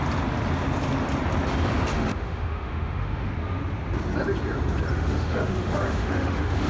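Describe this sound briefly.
City street traffic noise, a steady low rumble.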